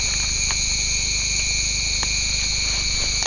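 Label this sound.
insects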